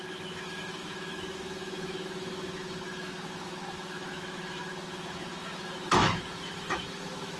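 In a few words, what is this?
machine hum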